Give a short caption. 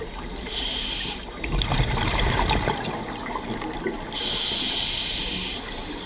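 Scuba diver breathing through a regulator underwater: a hissing inhale.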